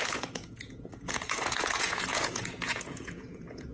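Plastic fruit-snack pouch crinkling as it is handled in the hands: a flurry of crackles at the start, a short pause, then more crinkling for about a second and a half before it dies away.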